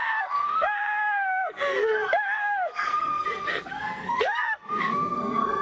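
Girls screaming: long, shrill shrieks that swoop up and down, at times two voices overlapping, ending in a steadier held shriek.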